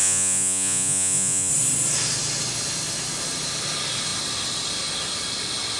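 A long, steady hiss of a person's breath: a slow, drawn-out exhale. It is sharpest for the first two seconds, then continues softer and even.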